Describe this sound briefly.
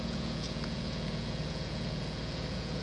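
Steady drone of idling diesel engines.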